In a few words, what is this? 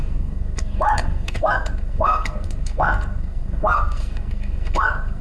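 dog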